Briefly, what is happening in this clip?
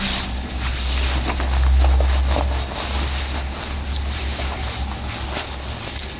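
Rustling and small clicking handling noises as things hanging on a hook, among them a plastic bag, are searched through, over a steady low hum.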